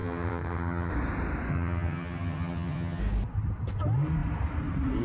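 Audi B8 S4's 3.0-litre supercharged V6 driving along a highway with engine and tyre noise, then revving up in short rising pulls about four and five seconds in.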